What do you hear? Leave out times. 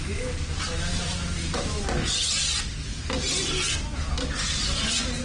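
A metal scoop scraping against the inside of a large stainless-steel mixing bowl as thick batter is scooped out, in several short scrapes.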